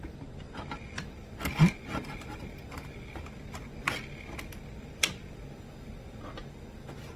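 A handful of light clicks and knocks from hand work on a Stihl handheld leaf blower's plastic housing as it is taken apart with a hand screwdriver; the loudest knock comes a little over one and a half seconds in.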